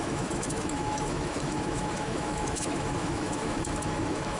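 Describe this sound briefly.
Silicone pastry brush dabbing beaten egg yolk onto raw shortbread cookie dough on a parchment-lined baking tray: faint soft pats with a few small clicks, over a low steady room hum.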